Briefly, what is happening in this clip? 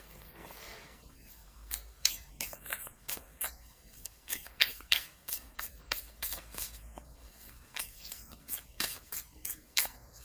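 A tarot deck being shuffled by hand.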